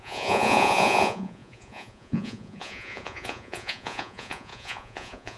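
Instant cup noodles slurped up off chopsticks in one loud airy pull lasting about a second, then close-miked chewing with many short wet mouth clicks.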